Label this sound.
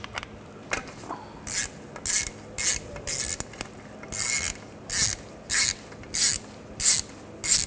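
ratchet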